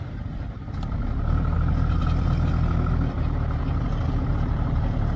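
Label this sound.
diesel engine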